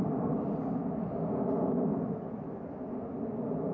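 Formation of F-16 Fighting Falcon jets flying overhead: a steady jet rumble that swells about two seconds in, then eases a little.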